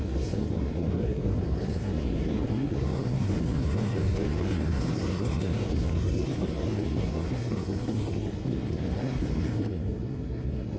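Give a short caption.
A BNSF double-stack intermodal freight train's well cars rolling past, a steady rumble and clatter of wheels on the rails.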